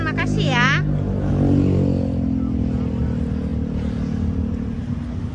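A motor vehicle engine running steadily, its pitch sinking slowly over the few seconds.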